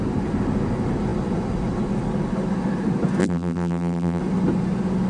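A vehicle's engine idling steadily, heard from inside the cab as a low hum, with a single sharp click about three and a half seconds in.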